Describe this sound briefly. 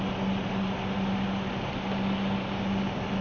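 Ladder truck's engine running steadily, with an even pulsing hum, while the aerial ladder is worked.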